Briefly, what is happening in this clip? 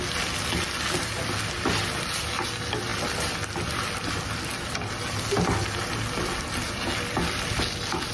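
Boiled rice being stirred into a sizzling pan of minced meat and vegetables: a steady frying hiss with scattered scrapes and taps of the spoon against the pan.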